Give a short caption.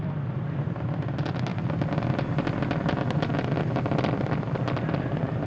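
Falcon 9 first stage's nine Merlin 1D engines in flight, throttled down for max Q: a steady rocket rumble laced with dense crackling.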